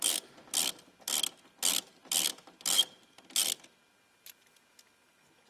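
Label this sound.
ratchet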